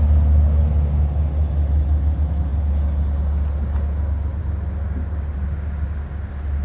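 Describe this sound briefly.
Diesel engine of heavy construction machinery running steadily.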